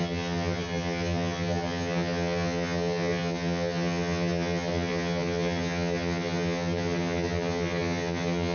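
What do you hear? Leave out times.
A swollen, muddy river rushing steadily, a dense unbroken noise.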